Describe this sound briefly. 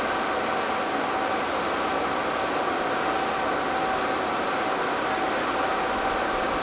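Fire engines' motors and pumps running hard to feed hose and ladder streams: a loud, unchanging mechanical drone with a hiss and a few steady whining tones.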